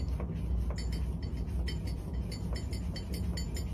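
Kitten eating dry kibble from a bowl: faint, quick crunching clicks, about three or four a second.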